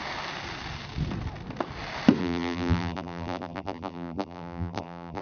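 Fireworks going off: a rapid run of sharp cracks and pops mixed with deeper booms, the loudest bang a little under two and a half seconds in.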